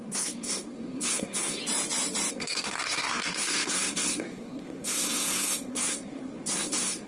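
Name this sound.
spray can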